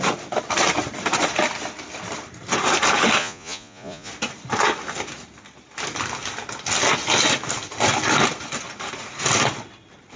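Wrapping crinkling and rustling in irregular spurts as it is pulled off ceramic bowls by hand. It dies away about nine and a half seconds in.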